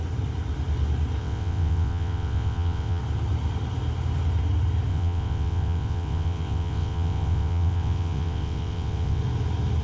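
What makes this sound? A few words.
diesel locomotive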